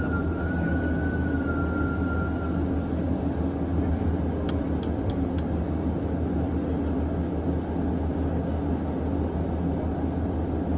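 Turboprop airliner's engine and propeller running loud and steady, heard from inside the cabin during the roll along the runway after landing. A high whine over the drone dips slightly in pitch and fades out about two and a half seconds in, and a few light clicks come around four and a half seconds in.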